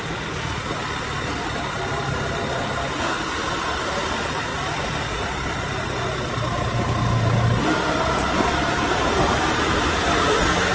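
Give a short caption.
Motorcycle engine running as it is ridden, its pitch rising and falling with the throttle and speed through the bends, over a steady rush of wind on the microphone.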